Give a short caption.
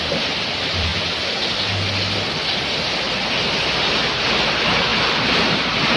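Heavy rain pouring steadily onto a flooded road, a dense, even hiss.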